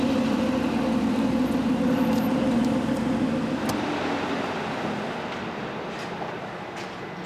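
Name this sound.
car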